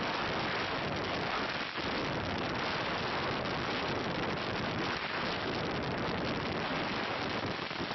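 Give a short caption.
Heavy wind rush buffeting the microphone of a phone filming from a moving motorcycle, steady and loud throughout, with the motorbike's ride noise underneath.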